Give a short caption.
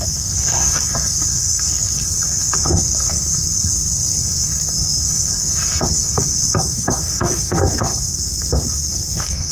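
Steady high-pitched chirring of insects, with the rustle and knocks of a wet fish-trap net and its catch being handled over a plastic bucket in a wooden boat.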